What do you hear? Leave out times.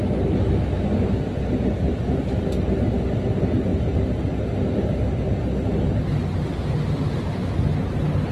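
Tugboat's diesel engine running steadily under way, heard from the wheelhouse as a loud, low, even drone.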